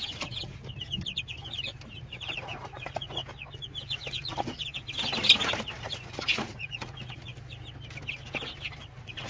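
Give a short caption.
A flock of chickens clucking and cheeping in a coop.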